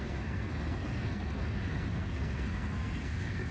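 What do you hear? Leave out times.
Freight train horn sounding at a grade crossing: a long blast, a short one.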